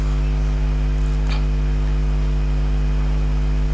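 Steady electrical mains hum, a low buzz made of several fixed tones, picked up in the recording; a faint click about one and a half seconds in.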